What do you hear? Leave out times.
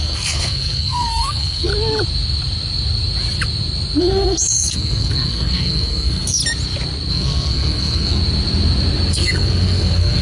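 Macaques calling now and then: a few soft, arched coo calls and several brief high squeaks, over a steady high-pitched whine in the background.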